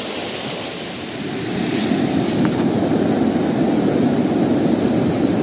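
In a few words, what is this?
gas stove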